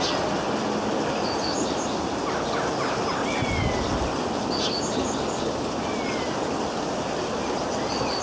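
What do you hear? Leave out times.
Small garden birds calling.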